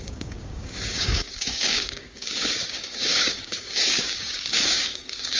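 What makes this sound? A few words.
footsteps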